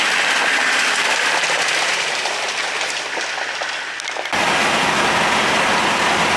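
Rushing river water, a steady roar. About four seconds in it cuts abruptly to a louder, fuller rush.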